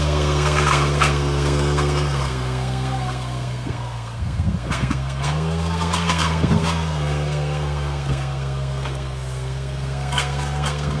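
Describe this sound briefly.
Alstor 821 miniforwarder's engine running steadily as the 8x8 machine crawls over rough gravel. The engine speed dips and rises a few times.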